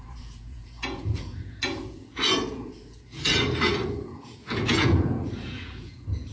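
A steel wheel brace and socket being worked on a tractor trolley's wheel nuts: a few sharp metal clanks and scrapes, the loudest about two seconds in.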